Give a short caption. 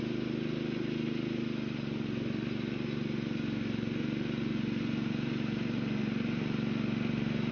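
Petrol engine of a 7¼-inch gauge miniature railway locomotive with hydrostatic drive, running steadily on the throttle in full drive, its note getting slightly louder later on.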